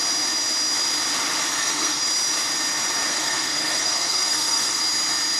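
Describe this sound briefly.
Steady jet-turbine whine from a regional jet standing for de-icing, a thin high tone over a continuous hiss, unchanging throughout.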